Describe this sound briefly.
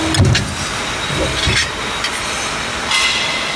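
Hydraulic metal-working machines (punch presses and a guillotine shear) cutting and punching steel bar and plate.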